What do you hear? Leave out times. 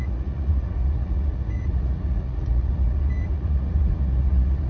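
Street ambience.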